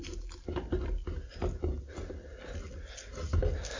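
Irregular metal knocks, clunks and scrapes as the rear differential housing of a Mazda MX-5 is rocked by hand and its halves pulled apart after the bolts are removed.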